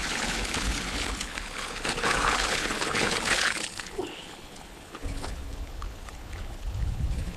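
Cooking water pouring out of a large pot of boiled spaghetti as it is drained: a loud splashing gush that starts suddenly and lasts about four seconds, then a quieter stream of water splashing over the noodles.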